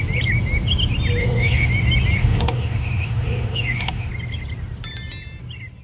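Birds chirping in quick repeated calls over a low steady hum. A sharp click comes about two and a half seconds in and another about four seconds in, and a short high chime follows near the end.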